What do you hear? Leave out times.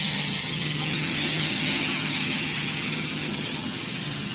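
A motorcycle engine running steadily.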